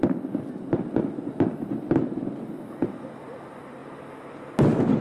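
Aerial firework shells bursting about a kilometre away: a quick run of sharp bangs over the first two seconds, one more about three seconds in, then a much louder boom near the end that rumbles away.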